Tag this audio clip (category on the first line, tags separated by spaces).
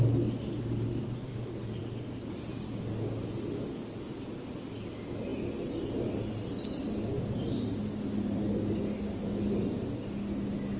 Soundscapes > Nature
weather-data phenological-recording